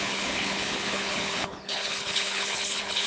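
Kawasaki HPW 220 electric pressure washer running, its pump motor humming steadily under the hiss of the high-pressure jet striking a motorcycle's rear wheel and frame. The spray breaks off for a moment about halfway through, then starts again.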